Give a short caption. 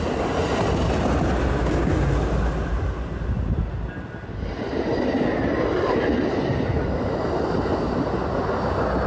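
An Amtrak Hiawatha passenger train, with Siemens Charger diesel-electric locomotives at each end, passing at speed close by: a steady rush of wheels clattering over the rail joints, with some wheel squeal.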